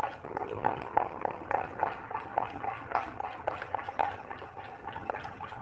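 Thick jalebi batter of flour, yogurt and gram flour being beaten by hand in a glass bowl: a steady run of short slapping strokes, about three a second.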